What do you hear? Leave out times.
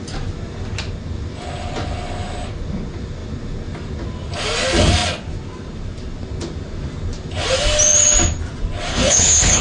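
Black and Decker cordless drill driving screws into the wooden base in about eight short bursts.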